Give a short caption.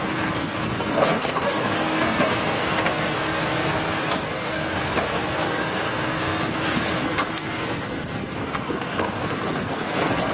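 Engine of a CRS-V tracked sonic drill rig running steadily as the rig crawls down a trailer's ramps onto the ground, with a few short knocks along the way.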